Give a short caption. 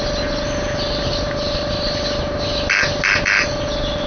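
A small test speaker driven by a salvaged power amplifier board buzzes in short, irregular bursts.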